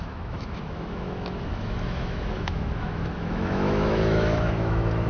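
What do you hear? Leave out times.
City road traffic: a steady low rumble of passing cars.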